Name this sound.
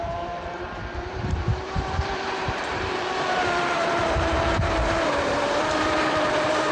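RC boat motor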